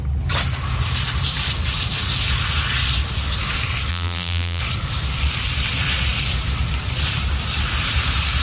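Garden hose spray wand spraying water over a fossil clam held in the hand: a steady hiss of spray and splashing that starts suddenly with a click about half a second in and cuts off just before the end.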